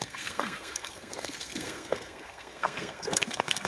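Lake water splashing and sloshing, with a run of sharper, louder splashes about three seconds in.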